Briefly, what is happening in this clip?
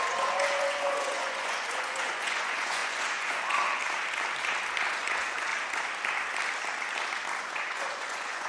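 Audience applauding steadily.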